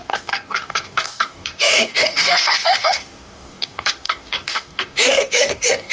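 Laughter: a quick run of short giggling bursts, then breathier laughs after a second or so and again near the end.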